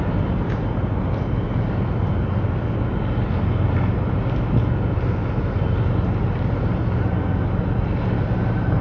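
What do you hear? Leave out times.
A large oil products tanker passes close by with a steady, low machinery rumble.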